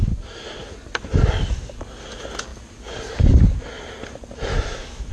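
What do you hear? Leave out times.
A person breathing hard and heavily, out of breath from exertion.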